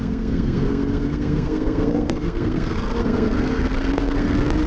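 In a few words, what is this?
motorcycle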